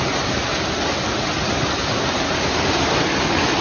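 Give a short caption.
Small waterfall pouring onto a stone-paved pool, a steady rush and splash of water.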